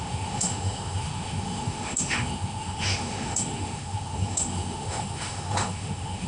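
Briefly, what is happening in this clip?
Computer keyboard and mouse clicking.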